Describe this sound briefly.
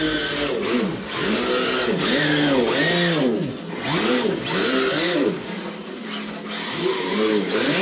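RC drift car's onboard engine-sound module playing a simulated Nissan RB26 straight-six through its small speaker, revving up and falling back again and again as the throttle is worked.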